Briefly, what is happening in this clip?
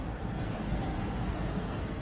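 Steady rush of wind and sea, with wind on the microphone.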